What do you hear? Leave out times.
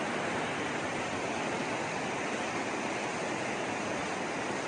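Floodwater rushing fast down a street in a churning torrent: a steady, unbroken rush of water.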